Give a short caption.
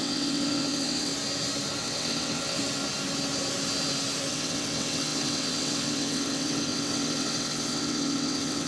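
Airbus A300-600 freighter's Pratt & Whitney PW4158 turbofans running at idle: a loud, steady roar with a high whine and a low hum.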